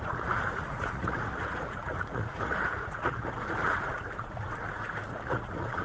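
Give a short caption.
Wind on the microphone and water washing against a small outrigger boat at sea, a steady rushing noise over a low rumble, with a few faint knocks.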